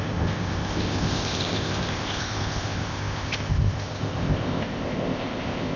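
Traffic on a wet road, heard with wind on the microphone; a vehicle's tyre hiss swells past about a second or two in. Two dull thumps come just after the start and about three and a half seconds in.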